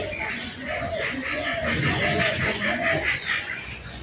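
Chickens clucking in a quick run of short, repeated calls, over a steady high-pitched buzz.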